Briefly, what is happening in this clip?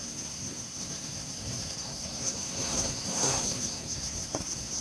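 Insects chirring in a steady, high-pitched chorus with a fast even pulse.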